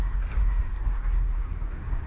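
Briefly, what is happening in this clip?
Kamaz 6x6 truck's diesel engine running steadily under way on a rough dirt track, heard from inside the cab.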